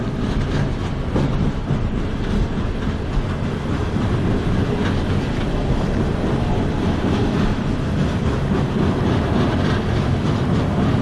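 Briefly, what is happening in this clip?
Loaded coal hopper cars of a unit coal train rolling steadily past, a continuous rumble and rattle of wheels on rail with rapid clicks throughout.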